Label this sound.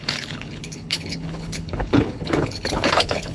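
packaging rustling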